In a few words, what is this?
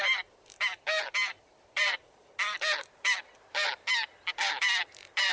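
goose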